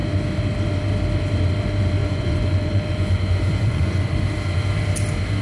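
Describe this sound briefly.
Apheresis cell separator running steadily beside the bed while it draws and returns blood to collect stem cells: a constant low hum with faint steady whine tones.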